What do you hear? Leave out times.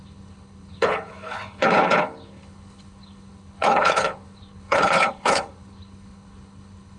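Rusty steel blades, a ninja sword and a throwing knife, set down against a rusted steel tray.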